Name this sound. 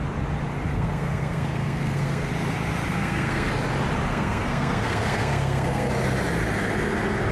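vehicle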